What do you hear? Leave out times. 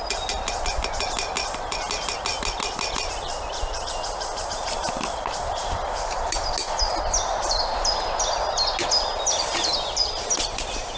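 Camp cooking gear clicking and clinking in irregular sharp knocks over a steady hiss, with a small bird trilling and chirping now and then.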